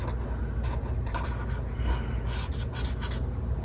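Stampin' Blends alcohol marker colouring on paper: faint, short scratchy strokes, with a quick run of them about two and a half to three and a half seconds in.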